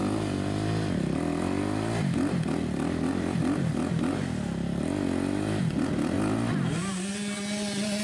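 Dirt bike engine revved in repeated rising and falling bursts as the rider tries to drive the bike out of deep mud, the rear wheel spinning in the mire. Near the end the engine holds a steady, higher pitch.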